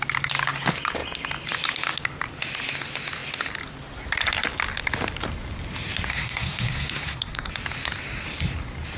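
Aerosol spray-paint can hissing in a series of short bursts, about seven, as a light base coat is sprayed onto a deer skull.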